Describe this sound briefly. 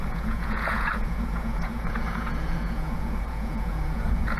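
Handling noise from unpacking a 3D printer kit: a clear plastic bag of small parts crinkling and rustling, and hands shifting parts in the foam packaging, in irregular bursts with a few sharp clicks. A steady low hum runs underneath.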